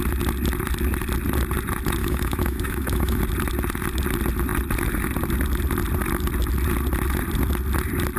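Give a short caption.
Mountain bike riding fast down a rough dirt single track, heard through a GoPro mounted on the bike: heavy, steady wind rumble on the microphone with constant rattling and clattering from the bike over the bumpy ground.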